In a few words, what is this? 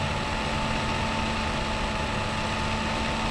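room tone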